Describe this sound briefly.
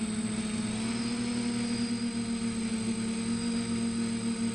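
Drone's electric motors and propellers whirring: a steady, loud whine made of several tones.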